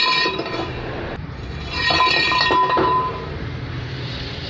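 Metal pipe sliding and clinking against a steel angle-iron channel, in two bursts of about a second each, the first near the start and the second around the middle, with a ringing metallic tone.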